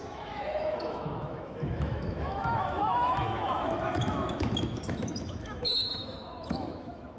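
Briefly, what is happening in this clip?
Indoor basketball game: a ball bouncing on a hardwood court with scattered sharp impacts, and spectators' and players' voices echoing in a large gym.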